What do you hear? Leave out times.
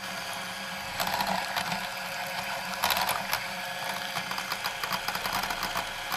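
Electric hand mixer with twin wire beaters whipping heavy cream in a glass bowl.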